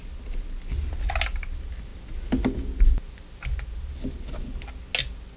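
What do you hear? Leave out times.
Small metal pry tool clicking and scratching under the edge of a camera's adhesive-backed rubber grip, and fingers peeling the rubber off the plastic body. It makes a run of small irregular clicks with a few louder ticks and low handling bumps.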